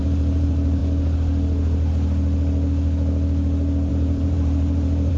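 Passenger ferry's engine running steadily under way, a constant low drone with a deep, even hum.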